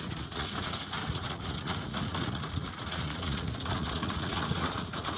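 A flock of pigeons pecking grain off a hard painted surface: a dense, steady patter of small taps over a low rumble.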